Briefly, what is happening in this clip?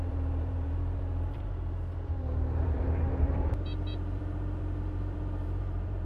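Kubota mini excavator's diesel engine running steadily under hydraulic work, its pitch stepping up and down a few times as the boom and tracks are worked.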